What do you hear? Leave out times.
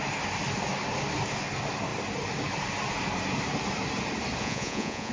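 Indian passenger train running, heard from inside the coach: a steady rumble and rattle with occasional clacks of the wheels over rail joints.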